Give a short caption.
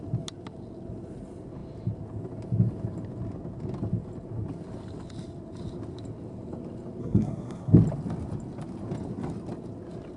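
Car driving slowly over a potholed dirt road, heard from inside the cabin: a steady engine and road hum, broken by irregular low thumps and knocks as the car jolts over the holes.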